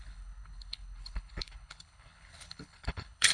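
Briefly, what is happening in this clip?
Small wooden spoon clicking and tapping against plastic jars of coloured sand, with scattered sharp clicks. Between them come stretches of rubbing and scraping as hands press sand onto paper.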